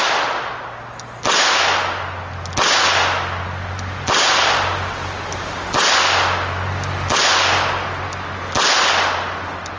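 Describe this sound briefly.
Smith & Wesson 617 .22 LR revolver fired double action.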